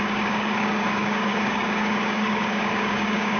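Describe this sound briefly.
1992 Johnson 60 hp three-cylinder two-stroke outboard held at a raised, steady speed, run up to check that its charging system is working. The battery reads about 13.2 volts, and it is charging.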